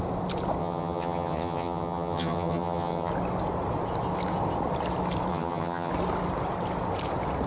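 Kayak paddle strokes in calm canal water: a few small splashes and drips from the paddle blade at irregular moments over a steady low background noise.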